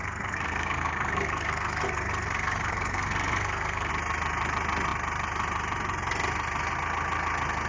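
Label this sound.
tractor engine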